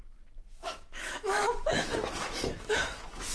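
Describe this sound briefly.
A young woman sobbing in distress: sharp gasping breaths broken by short, wavering cries.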